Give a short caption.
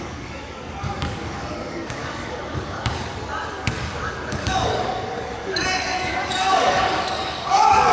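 A basketball dribbled on a hardwood gym floor, its bounces ringing in a large hall.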